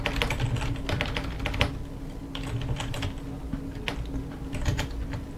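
Typing on a computer keyboard: a run of quick, uneven key clicks with short gaps between words.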